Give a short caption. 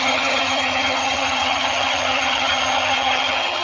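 Electric hand mixer running steadily, its beaters churning coconut oil that has had KOH powder added to lift water and fat out into the foam. A steady motor hum with a whirring hiss over it.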